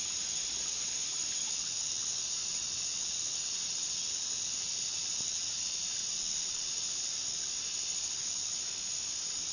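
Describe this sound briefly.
Steady high-pitched chorus of tropical crickets and cicadas.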